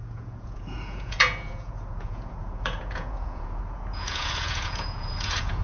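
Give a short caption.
Hand tools working on a car engine: scattered metallic clicks, knocks and rattles as parts are tightened and fitted.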